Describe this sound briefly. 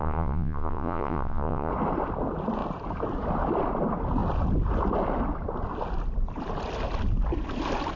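Wind buffeting the camera microphone in gusts, with a few brief hissing flares.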